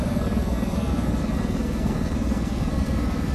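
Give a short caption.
Helicopter in flight heard from inside the cabin: a loud, steady drone of engine and rotor.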